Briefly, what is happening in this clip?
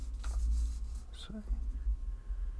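A low steady microphone hum with a few faint clicks.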